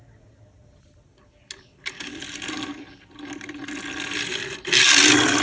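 Three rubbing, scraping noises, each about a second long with short breaks between them; the last is the loudest.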